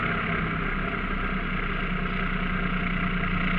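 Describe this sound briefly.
Mud motor running at steady throttle, pushing the boat, over a steady hiss.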